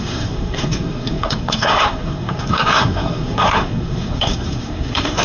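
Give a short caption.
A handful of short, irregular scrapes and knocks of gear being handled.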